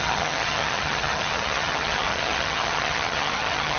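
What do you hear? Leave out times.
Waterfall cascading down rock into a pool: a steady, loud rush of falling water.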